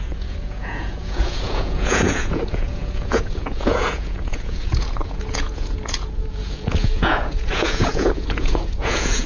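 Close-miked eating: bites into and wet, smacking chewing of a large soft bun coated in fluffy floss with a creamy filling, in irregular clicks and short hissy bursts.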